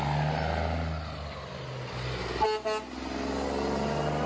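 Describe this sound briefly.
Straight-piped semi truck's diesel engine pulling away loudly.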